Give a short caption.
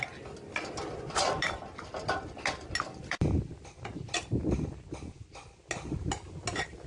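A metal spoon mixing seasoned minced pork in a bowl, clinking and scraping against the bowl in quick irregular clicks.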